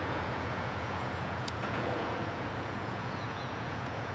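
Steady low rumble of the passing RORO cargo ship's diesel engine, with a single sharp click about one and a half seconds in.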